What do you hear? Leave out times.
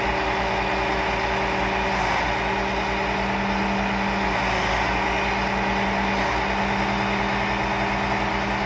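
KATO truck crane's diesel engine running steadily close by, a constant, even drone.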